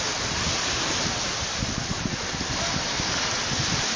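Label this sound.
beach ambience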